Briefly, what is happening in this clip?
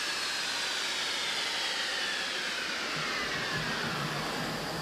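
A 2014 Mustang GT on a DynoJet chassis dyno winding down after a pull.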